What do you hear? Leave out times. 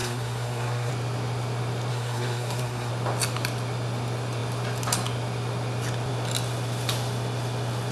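Kitchen scissors snipping through a whole fish's fins and flesh, heard as scattered sharp snips and clicks, with some scraping work on the fish early on. A steady low hum runs underneath.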